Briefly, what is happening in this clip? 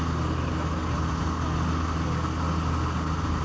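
Steady cabin drone of the L-26B Aero Commander's twin piston engines and propellers in cruise flight, heard from the cockpit.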